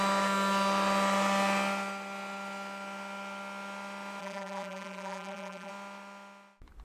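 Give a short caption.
Workshop tool work in edited clips. A power tool's motor runs steadily.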